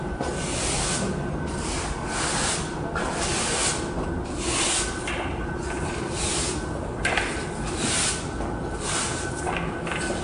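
Broom bristles swishing across the floor in repeated sweeping strokes, about one a second, with a single sharp knock about seven seconds in.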